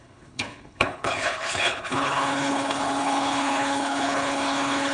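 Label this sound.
stick blender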